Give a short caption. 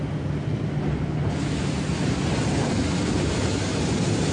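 Melamine short-cycle laminating line running, with a steady low machine rumble.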